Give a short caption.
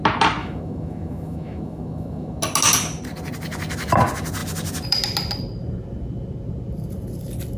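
Metal measuring spoons and glass spice jars clinking and tapping as spices are measured out into a glass mixing bowl.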